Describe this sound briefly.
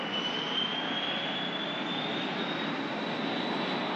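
Gulfstream G200 Galaxy's twin rear-mounted turbofan engines spooling up to takeoff thrust.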